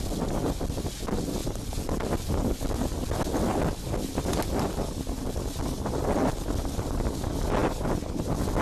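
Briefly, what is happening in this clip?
Wind buffeting the microphone of a bicycle-mounted camera as the bike rolls fast over a rutted, muddy trail, with frequent knocks and rattles from the bike over the bumps.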